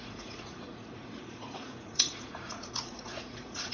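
A person chewing a bite of deep-fried liver: quiet, wet mouth clicks and smacks, the sharpest about halfway through, with a few softer ones after.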